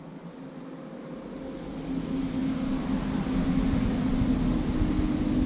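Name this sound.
engine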